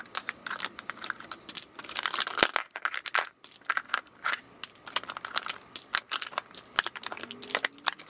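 Lipstick tubes, metal and plastic cases, being taken out of a clear acrylic organizer: a rapid, irregular run of small clicks and knocks as the cases tap against each other and the acrylic compartments.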